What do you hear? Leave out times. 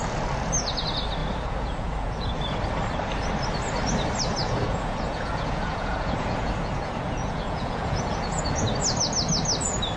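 Bird calls: high, rapid chirping trills in three bursts, over a faint steady background hiss.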